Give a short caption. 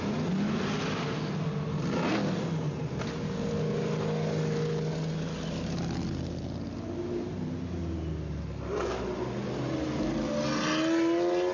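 Supercar engines revving and accelerating hard as they pull away, with several separate rises in engine pitch over a steadier lower engine note.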